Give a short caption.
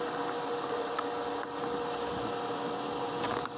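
Scattered sharp clicks and light knocks from a plastic StarBoard panel being held against the dash and a one-handed bar clamp being squeezed onto it.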